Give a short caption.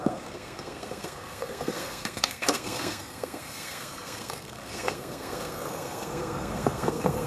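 Skateboard wheels rolling on concrete, with several sharp clacks of the board hitting the ground.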